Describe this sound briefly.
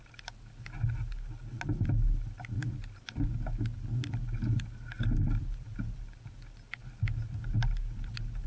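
Irregular low thumps and knocks on a plastic fishing kayak, with short sharp clicks, as a striped bass is landed, lifted aboard and handled.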